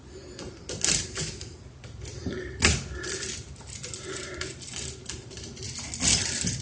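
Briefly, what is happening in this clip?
Light, irregular metallic clicks and scrapes of a screwdriver working the terminal screws of wiring devices and their metal mounting straps being handled, with a few sharper clinks.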